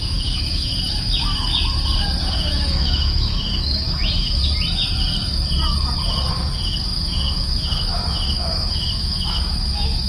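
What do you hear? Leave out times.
Outdoor insect chorus.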